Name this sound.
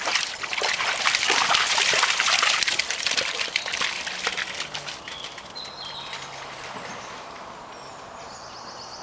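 footsteps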